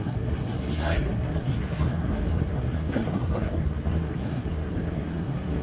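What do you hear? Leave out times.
Steady low rumble of an electric passenger train in motion, heard from inside the carriage.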